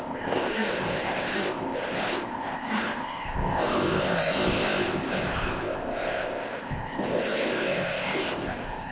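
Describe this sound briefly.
Drift car's engine revving hard.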